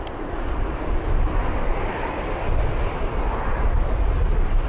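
Distant jet engine noise of a Boeing 787-9 on its landing roll: a broad rushing sound that swells through the middle and eases again, over a low rumble.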